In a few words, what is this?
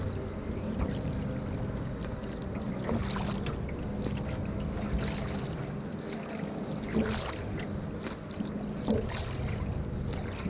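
canoe paddle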